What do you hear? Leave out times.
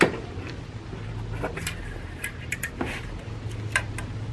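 An engine oil dipstick being wiped with a cloth shop rag and slid back into its tube: faint rustling with a few light clicks and taps, over a steady low hum.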